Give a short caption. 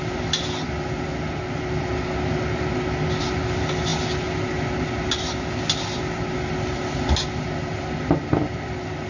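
Metal spatula stirring and tossing rice vermicelli in a stainless steel wok over a steady sizzle, with about a dozen sharp clanks of the spatula against the wok.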